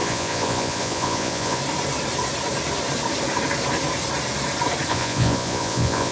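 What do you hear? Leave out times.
Water running steadily from a bathroom tap, an even hiss with no break.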